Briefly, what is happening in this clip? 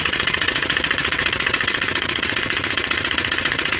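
Small homemade two-cylinder thermal-lag Stirling engine with syringe cylinders running steadily, its pistons, flywheel and belt-driven generator making a fast, even mechanical clatter.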